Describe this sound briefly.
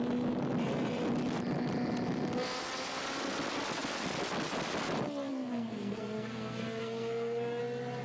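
Straight-piped Honda S2000 and a turbocharged SR20DET 240SX running hard at freeway speed, their engine notes climbing and falling as they accelerate and change gear. Long spells of loud wind and road rush come in over the engines.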